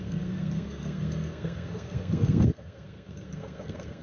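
A low, wavering mechanical hum with a few faint clicks. It swells and then cuts off suddenly a little past halfway through.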